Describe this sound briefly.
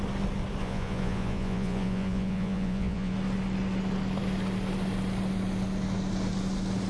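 Motorboat engines drone steadily as fishing boats run past at planing speed.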